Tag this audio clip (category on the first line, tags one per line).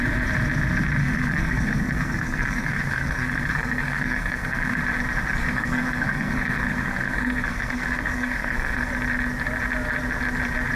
Soundscapes > Nature
Dendrophone
field-recording
natural-soundscape
nature
raspberry-pi
sound-installation
soundscape
weather-data